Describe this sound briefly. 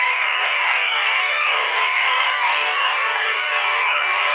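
STIHL 070 two-stroke chainsaw running at high revs under load as it rips lengthwise through a Merbau hardwood log.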